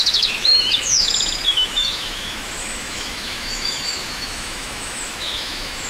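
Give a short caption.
Birds chirping and trilling, many short high calls overlapping at irregular moments, over a soft steady hiss.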